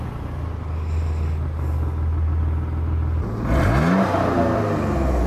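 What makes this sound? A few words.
car engine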